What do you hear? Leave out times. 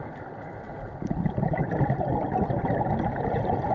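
Underwater sound of a scuba diver's regulator breathing and exhaled bubbles.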